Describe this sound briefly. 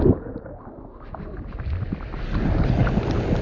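Caribbean surf washing over a camera at the waterline.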